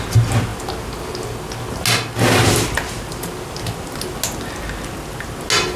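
A metal spoon spreading thick yogurt over chickpeas in a metal pan: short soft scrapes and wet squelches, with sharp clinks of spoon against pan about one and a half seconds in and again near the end.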